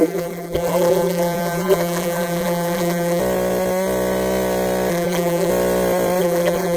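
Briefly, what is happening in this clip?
Two-stroke chainsaw cutting into a tree trunk. It runs at high revs with a couple of brief dips.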